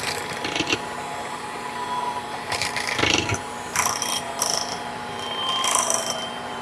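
Electric hand mixer running at a steady hum, its beaters working thick choux pastry dough as eggs are beaten in, in a stainless steel saucepan. A few short scraping sounds come from the beaters against the pan.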